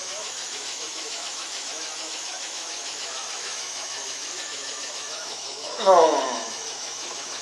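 Home exercise bike (ergometer) being pedalled, its flywheel giving a steady, even whirring hiss.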